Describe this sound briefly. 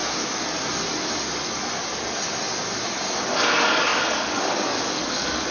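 Steady rushing noise of a stove burner fired with coconut shell charcoal briquettes.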